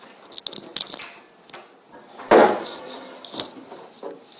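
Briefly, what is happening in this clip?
Car hood being unlatched and raised.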